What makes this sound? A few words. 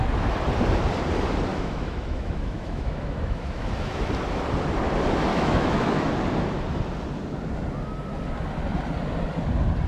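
ocean waves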